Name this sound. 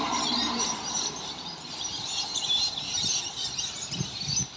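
bus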